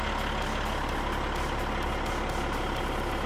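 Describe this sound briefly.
Diesel semi-truck engine idling steadily.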